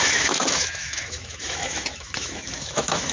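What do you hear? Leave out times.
Hard plastic wheels of a children's ride-on swing car rolling and scraping over stone paving.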